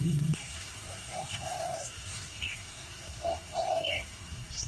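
A dove cooing twice in the background, each call a short rising note and then a longer held one, with small birds chirping higher up. A low hum cuts off about half a second in.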